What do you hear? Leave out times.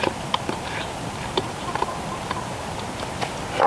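Water from a garden hose rushing into a plastic poultry waterer's tank.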